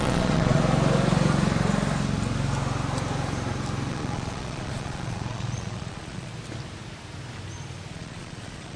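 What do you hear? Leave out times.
A motor vehicle passing by.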